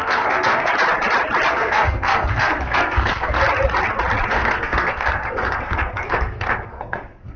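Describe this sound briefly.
Audience applauding, a dense patter of many hands clapping.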